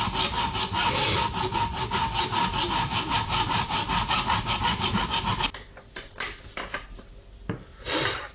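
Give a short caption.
Hand file rasping on a steel rebar bar clamped in a bench vise, in fast back-and-forth strokes with a few short breaks.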